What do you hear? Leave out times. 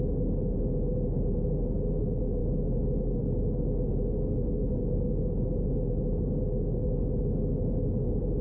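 Cabin noise of an Airbus A321neo in flight, heard from a window seat beside the CFM LEAP-1A engine: a steady, loud low drone of engine and rushing air with a constant hum.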